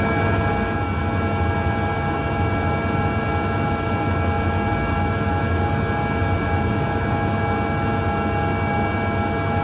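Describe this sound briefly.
Leonardo AW169 helicopter's twin turboshaft engines and transmission whining, heard inside the cabin.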